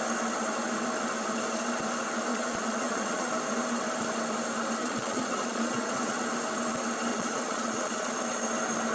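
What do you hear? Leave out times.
Metal lathe running steadily while a cutting tool turns the grooves of a metal V-belt pulley: a continuous machine hum with a constant low tone, under the noise of the cut.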